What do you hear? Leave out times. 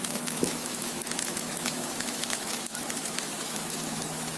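Fried rice sizzling and crackling steadily in a hot wok, the oil and freshly added soy sauce spitting against the hot pan.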